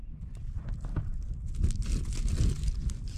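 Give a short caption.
Rustling and crinkling.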